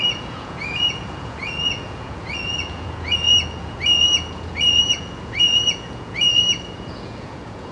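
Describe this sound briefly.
Red-tailed hawk calling.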